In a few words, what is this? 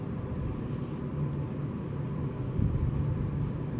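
background noise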